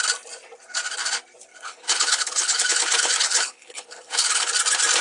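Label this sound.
welder, hacksaw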